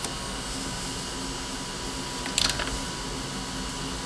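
Steady low mechanical hum, with a single faint click about two and a half seconds in.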